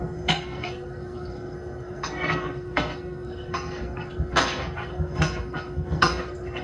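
Raw shrimp being cleaned by hand under a thin trickle of tap water at a sink, with irregular small clicks and knocks against the sink and plastic tray. A steady faint hum runs underneath.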